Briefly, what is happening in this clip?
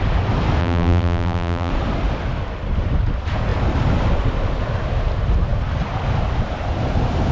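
Sea surf breaking and washing ashore in a steady wash of noise, with wind buffeting the microphone in a low rumble.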